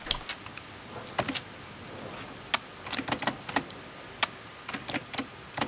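Typing on a computer keyboard: irregular single keystrokes and short quick runs of key clicks.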